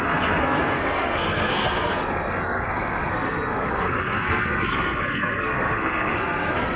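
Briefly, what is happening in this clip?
Small waves breaking and washing up onto a sandy beach: a continuous surf hiss that swells and eases gently.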